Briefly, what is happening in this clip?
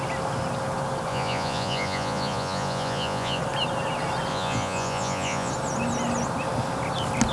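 Small songbirds chirping and trilling over a steady field background with a constant low hum.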